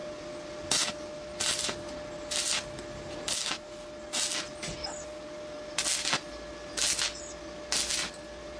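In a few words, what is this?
welding arc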